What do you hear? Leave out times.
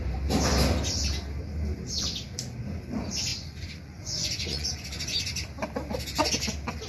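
Aseel game fowl clucking in short, scattered calls.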